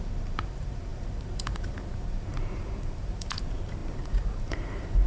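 Fingernails clicking and squeezing on a silicone pimple-popping pad. There are a few sharp separate clicks, the loudest about three and a half seconds in, and a low rumble of handling near the end.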